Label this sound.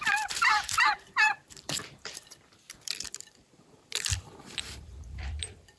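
fowl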